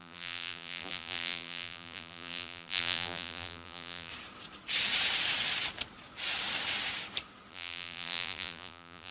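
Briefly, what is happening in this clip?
Fingers pressing into and pulling apart fluffy slime topped with small beads in a plastic tub.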